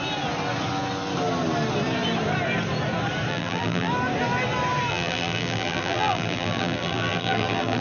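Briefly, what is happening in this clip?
Loud, dense street-crowd noise: many voices shouting and calling over one another, with vehicle engines running underneath.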